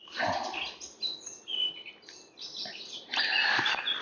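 Birds chirping and whistling in short, high phrases, with a brief rustle near the end.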